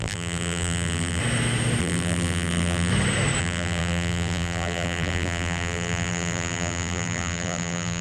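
A steady low mechanical hum with a thin high whine over it, a sharp knock right at the start as the camera is handled, and faint distant voices.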